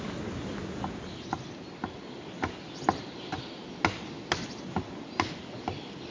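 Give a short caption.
Steady outdoor background noise with faint bird and insect chirps.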